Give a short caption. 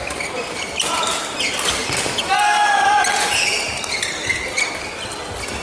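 Badminton rackets striking shuttlecocks in a large sports hall: sharp, frequent hits from the rally and from neighbouring courts. Players' voices and short shouts rise above them a few times.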